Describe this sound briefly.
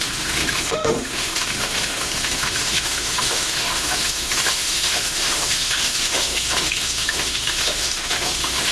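Carrot and potato sticks sizzling and crackling steadily in plenty of hot oil in a stainless steel pan.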